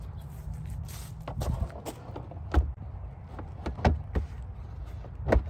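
Several sharp knocks and clacks, the loudest about three seconds in, about four seconds in and near the end, over a low steady rumble.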